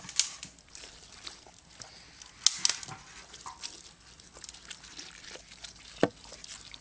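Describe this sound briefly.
Wet squelching and smacking of hands rubbing chili paste into raw whole fish in a wicker basket. Scattered sharp clicks and slaps come throughout.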